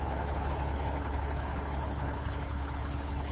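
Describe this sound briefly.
Pierce fire engine's diesel engine idling steadily.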